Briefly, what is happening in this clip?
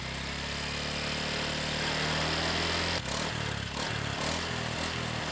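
Honda Beat 110 FI scooter's 108cc single-cylinder, air-cooled four-stroke engine idling through its exhaust.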